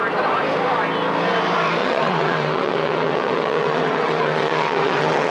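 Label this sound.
race car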